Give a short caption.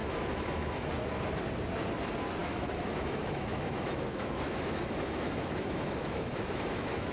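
New York City Subway train running on elevated steel track: a steady rumble with clattering wheels over the rail joints.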